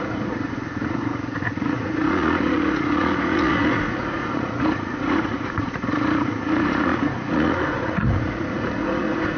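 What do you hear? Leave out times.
Motorcycle engine running and revving up and down while riding a rough dirt trail, with rattling from the bike.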